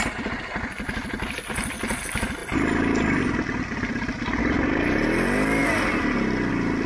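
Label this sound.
outboard engine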